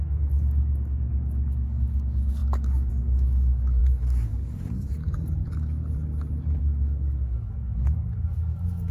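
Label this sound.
vehicle engine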